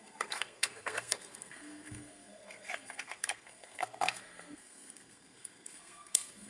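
Light clicks and rattles of test leads being handled: banana plugs pushed into a bench power supply's output terminals and crocodile clips fastened onto a bulb's metal base, with one sharper click near the end.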